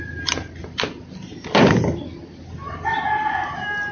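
Two sharp clicks about half a second apart as the WiFi modem's power plug is pushed in and handled, then a brief rustle. Near the end a long crowing call, held for about a second and a half, sounds in the background.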